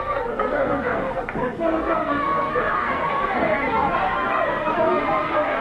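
Studio wrestling audience talking and shouting over one another, a steady babble of many voices with no single voice standing out.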